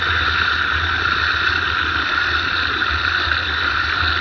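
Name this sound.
pressure washer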